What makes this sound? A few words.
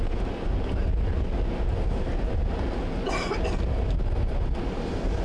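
wind noise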